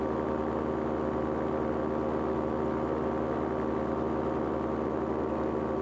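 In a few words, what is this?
paramotor engine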